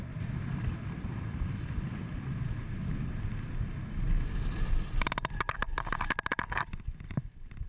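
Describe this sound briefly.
Trek Fuel EX full-suspension mountain bike rolling fast over a dirt trail: tyres on dirt, frame and drivetrain rattling, and wind buffeting the GoPro Hero's microphone.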